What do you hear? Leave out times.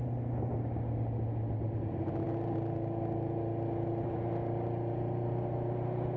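Motorcycle engine running under way, its note sliding slowly up and down with the throttle and changing abruptly a few times, as at gear changes.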